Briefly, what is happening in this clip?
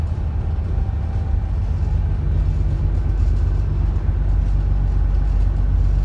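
ADL Enviro 400 double-decker bus's rear-mounted diesel engine pulling under way, heard inside the cabin: a low engine drone under a thin, steady turbocharger whine that shifts in pitch a few times.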